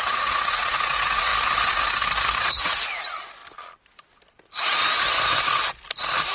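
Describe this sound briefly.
Milwaukee M12 Fuel Hatchet cordless pruning saw cutting through a limb about 3 inches thick, its motor and chain whining steadily in four runs with stops between. The stops fit the saw halting mid-cut, which the owner guesses is the battery cutting out in the cold.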